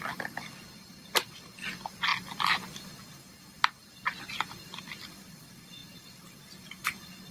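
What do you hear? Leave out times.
Gloved hands stretching a rubber dam sheet over the wings of a metal dental dam clamp: quiet, scattered rustling and stretching sounds of the rubber.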